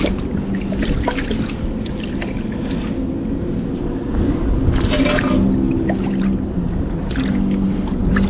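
Steady rush of river water with a low hum under it, broken by short clicks and rustles; the loudest is a scuffing burst about four and a half seconds in.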